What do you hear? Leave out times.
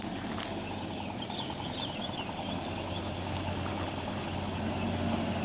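A light truck's engine running and slowly getting louder as the truck approaches on a gravel track.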